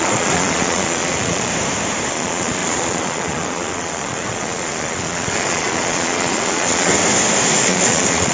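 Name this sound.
sea waves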